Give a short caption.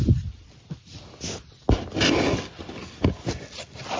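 Fleece blanket rustling and rubbing against a handheld phone as it is moved around, with a few sharp knocks of handling noise.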